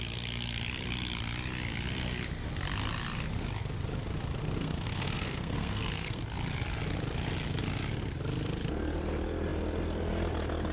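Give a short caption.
Off-road vehicle engine running and revving.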